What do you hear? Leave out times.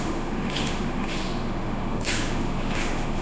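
Wet, squishing mouth and hand sounds of eating rice and curry by hand: fingers mixing and squeezing the rice on the plate, chewing and lip smacks, as scattered short clicks over a steady low hum.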